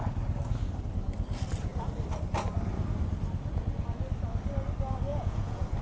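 Royal Enfield motorcycle engine idling with a steady low pulsing, with faint voices over it and a couple of sharp clicks about two seconds in.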